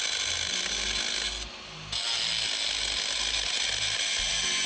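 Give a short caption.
A power tool running in long, steady runs.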